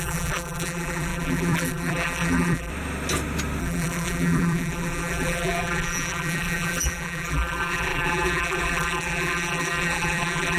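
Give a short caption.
Case IH 1056 XL tractor's six-cylinder diesel running under load while ploughing, its note dipping and recovering several times.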